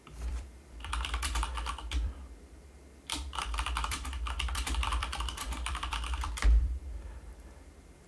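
Computer keyboard typing a terminal command: two runs of quick keystrokes, the second ending in a single harder stroke near the end.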